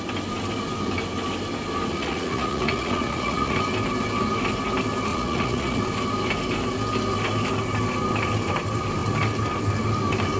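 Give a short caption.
Traditional water-powered stone mill grinding grain.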